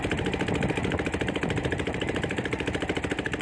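Boat engine running with a fast, even chugging pulse that slowly grows fainter toward the end.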